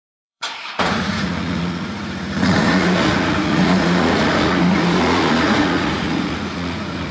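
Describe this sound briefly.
A motor engine running and revving.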